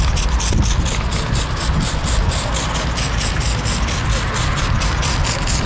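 Hand trigger spray bottle being squeezed rapidly and repeatedly, a quick even run of short spray hisses at about five a second, misting the kit's spray lubricant onto a plastic headlight lens.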